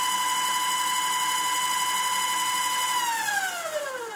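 180 W AC servo motor driving a rotary-axis lathe chuck at 1000 RPM through a toothed belt, giving a steady high whine that the owner finds quite noisy. A little over two and a half seconds in it is stopped, and the whine falls in pitch as the drive spins down.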